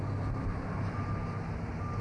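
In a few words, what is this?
backup alarm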